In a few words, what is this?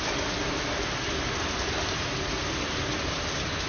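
thunderstorm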